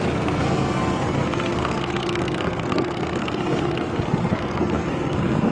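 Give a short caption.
Motorcycles and cars passing on a highway.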